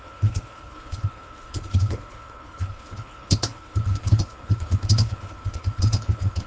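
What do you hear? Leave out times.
Typing on a computer keyboard off camera.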